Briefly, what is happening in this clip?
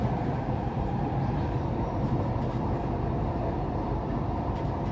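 Inside an SMRT C751B metro train running steadily along elevated track.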